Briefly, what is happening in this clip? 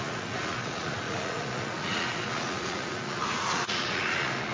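Steady rumbling background noise of a gym.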